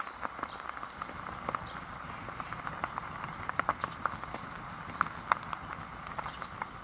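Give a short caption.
Chicken wing deep-frying in hot oil in a glass: a loud sizzle as it goes into the oil, settling gradually into a quieter fizzing with scattered sharp pops and crackles as it cooks.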